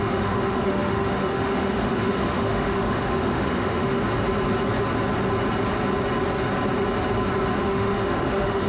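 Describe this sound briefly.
Steady, loud cockpit drone of an F-16 fighter jet in flight: engine and rushing air heard from inside the cockpit, with a couple of steady hum tones running through it.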